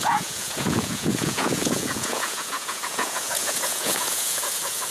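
Rustling and crackling of dense reeds and brush being pushed through, heavier for the first two seconds, then lighter scattered ticks over a steady hiss. A short high squeak stands out about a quarter of a second in.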